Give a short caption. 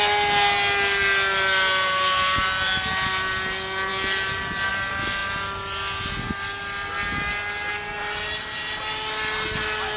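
NGH 9cc single-cylinder two-stroke gasoline engine of an RC model airplane running in flight, turning its 11x7 propeller.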